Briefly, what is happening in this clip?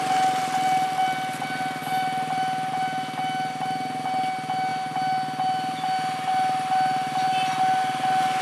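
Railway level-crossing warning alarm sounding one steady, unbroken tone, the signal that the barrier is down and a train is due. Motorcycle engines idle underneath.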